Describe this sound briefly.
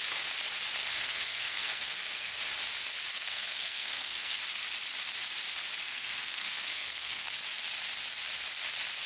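Cubes of beef searing in hot oil in a nonstick frying pan, sizzling steadily.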